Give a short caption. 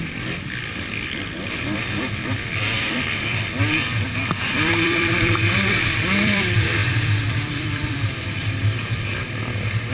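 Two-stroke Suzuki RM motocross bike racing on a dirt track, its engine revving up and down again and again as the rider accelerates, shifts and backs off.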